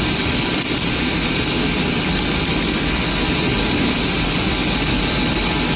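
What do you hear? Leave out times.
Steady background hiss with light handling clicks.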